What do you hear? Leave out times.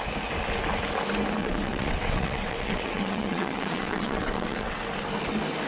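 Wind buffeting the microphone of a camera on a moving mountain bike, over the rumble of knobby tyres rolling on a loose dirt and gravel road. The noise rises and falls with the gusts and the speed.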